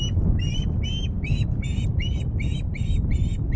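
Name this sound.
osprey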